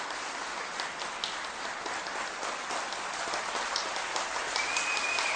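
Applause from a crowd in a hall, many hands clapping steadily.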